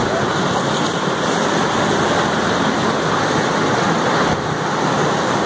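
Pacific Ocean surf breaking and washing, a steady rushing noise.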